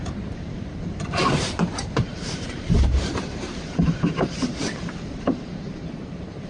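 Aluminium layout squares handled on a wooden workpiece: a short scrape of metal sliding over wood ending in a sharp click, a low thump, then a quick run of light clicks and taps as the square is set against the wood, and one more tap.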